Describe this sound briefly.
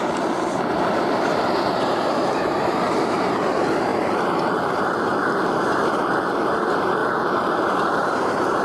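Handheld gas blowtorch comes on abruptly and burns with a steady hiss of flame. It is heating an aluminium piston to expand it so the gudgeon pin will push through.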